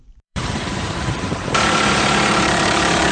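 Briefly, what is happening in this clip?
A few faint, sharp pistol cracks.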